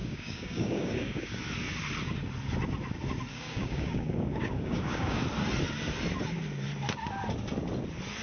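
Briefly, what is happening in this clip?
Rally-prepared Mitsubishi Lancer Evolution's turbocharged four-cylinder engine being driven hard, revs rising and falling sharply as it accelerates and brakes between turns.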